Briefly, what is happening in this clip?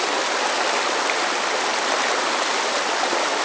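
Shallow rocky stream running over stones, a steady rush of water through small riffles.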